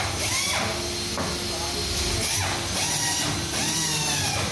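Indistinct voices of workers talking over a steady machine hum and background hiss in a workshop.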